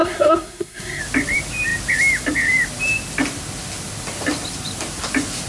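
A woman sobbing for about a second. Then a songbird chirps in short warbling phrases, and a grandfather clock ticks faintly about once a second.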